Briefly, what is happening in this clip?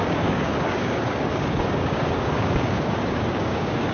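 Steady, loud wind noise buffeting the microphone of a phone carried along a road on a moving vehicle, with road and vehicle rumble underneath.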